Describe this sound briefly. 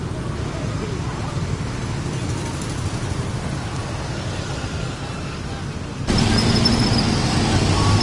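Busy street traffic with people's voices around: vehicles and motorcycles running past.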